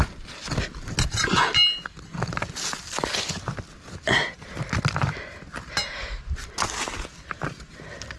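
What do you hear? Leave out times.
A blue-handled digging bar jabbed and scraped into stony soil: irregular clinks and knocks of metal on stone, with scraping and loose dirt between strikes.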